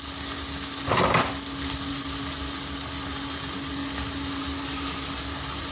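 Beef burger patties frying in a nonstick pan: a steady sizzle, with one brief knock about a second in and a steady low hum underneath.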